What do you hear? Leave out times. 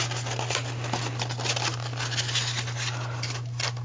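Patterned paper rustling and crinkling as it is rolled and pressed into a cone by hand, with scattered short sharp paper clicks. A steady low hum runs underneath.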